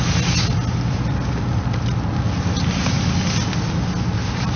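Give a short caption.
Wind rumbling steadily on the microphone, with short bursts of rustling hiss.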